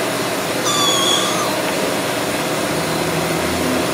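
A Ragdoll kitten gives one short, faint, high-pitched mew about a second in while wrestling with a littermate.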